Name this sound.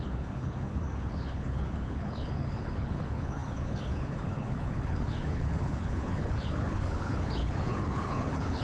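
ambience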